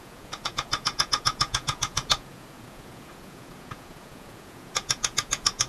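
Two quick runs of sharp, evenly spaced clicks, about ten a second and each under two seconds long, the second beginning about four and a half seconds in, from hand work on the roller muzzle of a homemade roller speargun.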